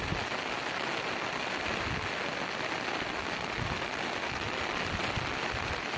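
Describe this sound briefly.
Steady, heavy rain falling, with irregular low rumbles of wind gusting on the microphone.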